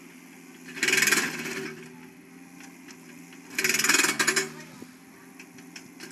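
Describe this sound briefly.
Skid-steer loader's diesel engine running steadily.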